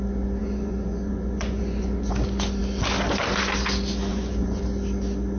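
A picture-book page being turned by hand: a brief paper rustle and flap about two and a half seconds in, over a steady low hum.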